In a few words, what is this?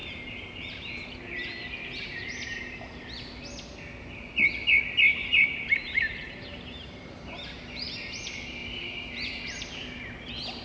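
bird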